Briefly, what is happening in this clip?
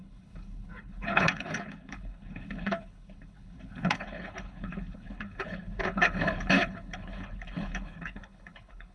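Steady wind rumble on an action camera's microphone as a small sailboat moves across the water.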